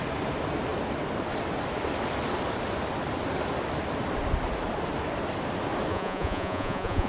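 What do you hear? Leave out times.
Fast, high-running river current rushing steadily past the bank, an even hiss of moving water.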